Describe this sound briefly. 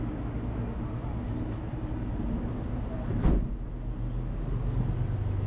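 A vehicle engine running at idle, a steady low rumble under street noise.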